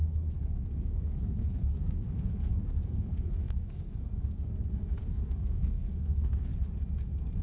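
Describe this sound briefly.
Cabin noise inside an Airbus A340-600 landing: a loud, steady rumble of engines and airflow.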